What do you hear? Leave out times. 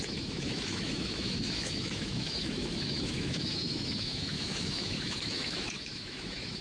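Wind blowing across the microphone with small waves washing against a rocky shoreline, a steady rushing noise. Over it runs a constant high-pitched drone.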